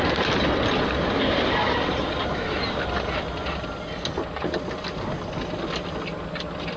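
Dashcam recording of driving on a wet road in the rain: steady tyre and road noise, with two sharp bangs about a second apart early on as an SUV crashes off the road, followed by scattered light ticks.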